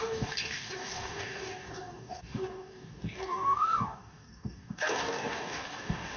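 Water poured from a jug into a steel pot of soaking pulses, splashing in suddenly about five seconds in. Before it, two whistled calls that rise then fall, a bird outside.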